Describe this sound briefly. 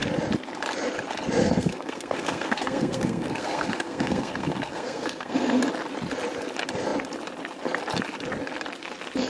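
Mountain bike riding fast down a dry dirt and gravel trail: tyres crunching over the loose surface and the bike rattling and knocking over bumps, with wind rushing over the microphone.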